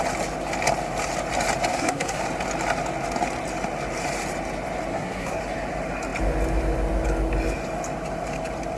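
Steady hum of an idling car heard inside its cabin, with faint crinkling of fast-food paper wrappers. A deeper rumble swells for about a second and a half partway through, then falls back to the steady hum.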